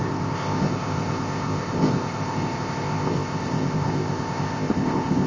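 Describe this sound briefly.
Steady running rumble heard inside a moving light rail car.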